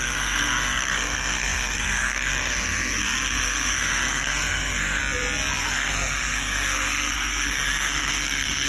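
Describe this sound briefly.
Electric hair clippers running with a steady buzz as they cut short hair close to the scalp.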